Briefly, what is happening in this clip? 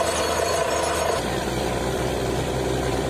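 Borewell drilling rig running steadily, its engine and air compressor blowing water and rock slurry up out of the bore; the gush of water shows the bore has struck groundwater.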